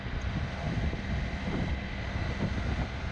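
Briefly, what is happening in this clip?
Triumph motorcycle under way.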